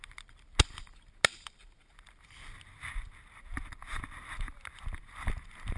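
Two shotgun shots from a double-barrelled shotgun fired at a flushing pheasant, a little under a second apart and close to the microphone. Irregular low thumps and rustling follow.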